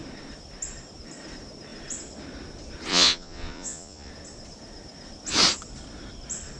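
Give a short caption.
Woodland ambience: a steady high insect drone with repeated short high bird chirps.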